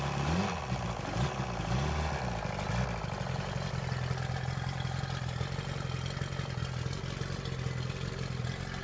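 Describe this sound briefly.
Chrysler 105 hp two-stroke outboard motor running steadily at idle.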